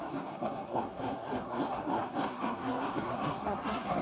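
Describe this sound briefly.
Small saddle-tank steam locomotive working hard as it hauls a goods train, its exhaust chuffing in rapid beats.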